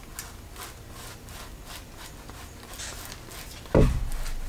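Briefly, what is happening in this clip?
A butter knife scraping soft butter across the cut face of a wheat bun in short, faint strokes.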